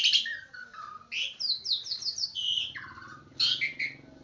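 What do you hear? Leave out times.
A songbird singing a quick, varied string of whistled notes, trills and chirps, several of them sliding down in pitch.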